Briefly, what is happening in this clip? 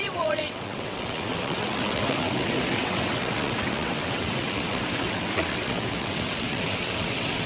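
Steady rush of fast water over rocks in a mountain stream and small waterfall.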